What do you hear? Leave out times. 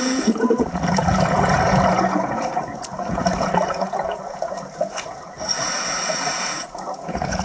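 Scuba diver breathing through a regulator underwater: a hissing inhale through the regulator.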